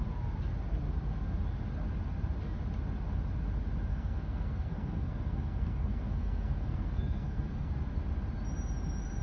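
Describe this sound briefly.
Inside a Mercedes-Benz O405G articulated diesel bus under way: steady engine and road rumble.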